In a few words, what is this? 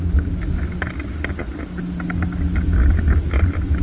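boat motor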